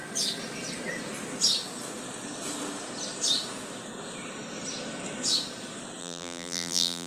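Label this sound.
bird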